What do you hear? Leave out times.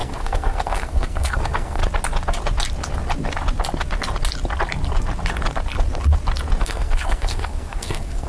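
Close-miked chewing of mutton curry and fried rice eaten by hand: a steady stream of wet mouth clicks, with a few low thumps.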